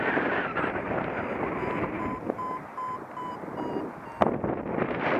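Wind rushing over the microphone, with a paragliding variometer beeping its climb tone in the middle: about seven short, quick beeps, roughly three a second, signalling that the glider is rising. A single sharp knock comes near the end.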